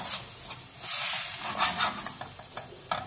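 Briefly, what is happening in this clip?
Chopped onion and green and red peppers sizzling in oil in a stainless steel pan, stirred and scraped around with a wooden spoon in uneven strokes.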